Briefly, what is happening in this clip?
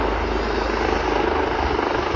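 Police helicopter's engines and rotor running on the ground: a steady low hum under a broad whine.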